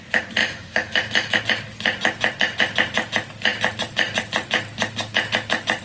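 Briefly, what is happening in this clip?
Cleaver slicing lemongrass stalks into thin rings on a wooden cutting board.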